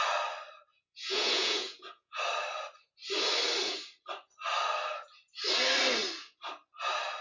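A man breathing forcefully in and out during a breathing-and-movement exercise: a quick run of loud, rushing breaths, about one a second, each under a second long, some with a brief catch just before.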